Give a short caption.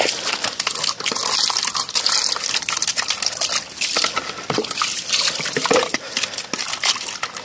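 Wet falling snow pattering and dripping: a dense run of small wet ticks over a hiss.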